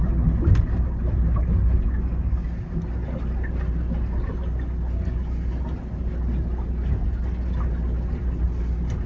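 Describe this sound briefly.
A boat's motor running steadily underway, a low even drone, with a couple of faint clicks.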